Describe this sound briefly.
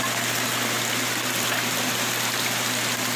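Steady rain falling on a garden, with many small raindrop ticks through it and a faint low hum underneath.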